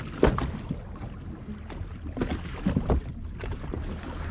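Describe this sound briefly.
Sound on a boat on open water: a steady low rumble with wind and water noise, broken by a few irregular knocks and splashes.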